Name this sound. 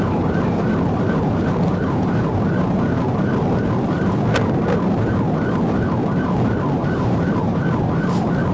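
police siren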